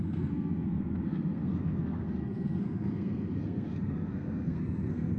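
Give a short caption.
Traxxas TRX-4 1/10-scale RC crawler driving off-road: its stock electric motor and geared drivetrain run steadily, with a dense low rumble and a faint steady whine.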